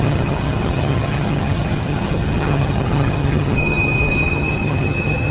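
A train running on the rails with a steady low rumble. About four seconds in, a steady high-pitched wheel squeal sets in and holds.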